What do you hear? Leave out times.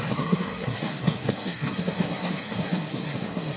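A train running along the track, heard from on board: a steady rumble of wheels on rails with a dense, uneven clatter of clicks.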